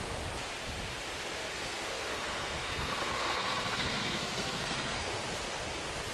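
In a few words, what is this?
surf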